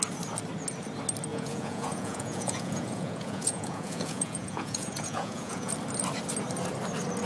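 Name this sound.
dog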